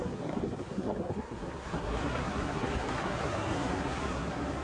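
Wind buffeting the microphone aboard a moving boat, over a steady rush of water.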